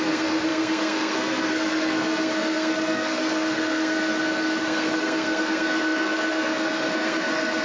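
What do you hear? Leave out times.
Jet airliner engines running steadily: a constant loud hiss with a whine of a few fixed tones that neither rise nor fall.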